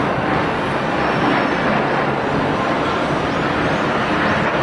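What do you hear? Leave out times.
Steady outdoor background noise with a faint machinery hum, without distinct events.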